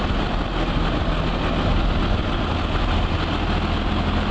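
New Holland TV-140 tractor's turbocharged 7.5-litre six-cylinder diesel engine idling steadily.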